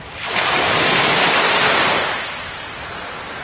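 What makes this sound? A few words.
sea waves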